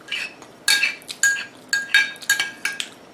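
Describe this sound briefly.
Metal spoon clinking and scraping against a ceramic bowl while scooping up chowder.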